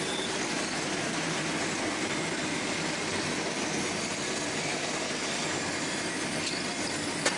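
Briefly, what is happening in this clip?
Automatic padlock-body machining line running: a loud, steady mechanical din of motors and metal parts working.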